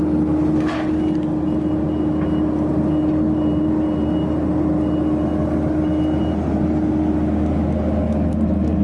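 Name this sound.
skidder engine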